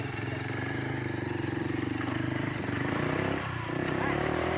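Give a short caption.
Honda CRF trail bike's single-cylinder four-stroke engine running and revving as the bike is worked over loose volcanic rocks, with people's voices.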